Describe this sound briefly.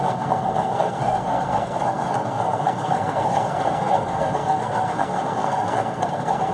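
A steady machine drone with a constant hum, unchanging throughout.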